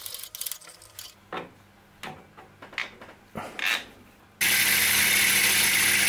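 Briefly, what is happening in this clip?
Metal-turning lathe machining brass stock, with a twist drill boring into it.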